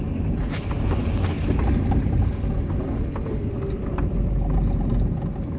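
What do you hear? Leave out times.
Vehicle cabin noise while driving on a rough unpaved dirt road: steady engine and tyre rumble.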